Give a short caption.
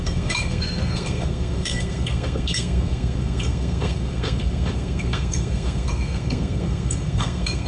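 Metal spoon and chopsticks clinking against ceramic bowls and plates while eating: scattered light clinks with a short metallic ring.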